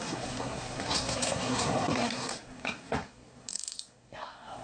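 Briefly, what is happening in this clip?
Cardboard toy box being opened by hand and its plastic-wrapped parts taken out: irregular rustling and crinkling of packaging mixed with sharp clicks and taps of hard plastic pieces, with a few brief pauses.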